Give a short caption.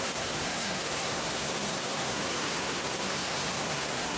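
Waterfall pouring: a loud, steady rush of falling water, unbroken throughout.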